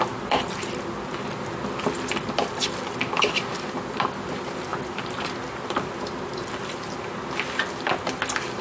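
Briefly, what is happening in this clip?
Hand rubbing ginger-garlic paste into raw chicken wings in a plastic box: wet squishing of the meat, with scattered clicks and small knocks as the wings shift against the plastic.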